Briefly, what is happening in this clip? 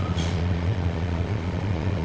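Cummins ISL9 diesel engine of a 2011 NABI 40-SFW transit bus running with a steady low drone that holds the same pitch throughout.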